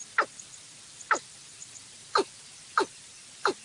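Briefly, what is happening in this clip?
Recorded call of a watercock (cúm núm).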